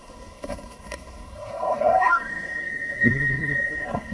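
Elk bugle: a rising glide that breaks into a long, high, steady whistle held for about a second and a half, with low grunting pulses under it before it stops.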